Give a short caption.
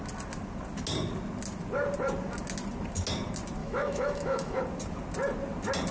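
Pet budgerigars chattering quietly: runs of short, soft, repeated notes broken by many sharp chirps and clicks.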